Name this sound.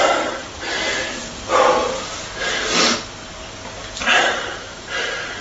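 breathing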